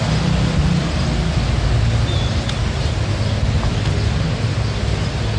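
An engine running steadily with a low hum, with a few faint ticks over it.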